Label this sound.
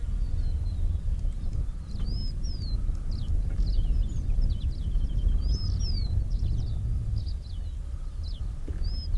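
birds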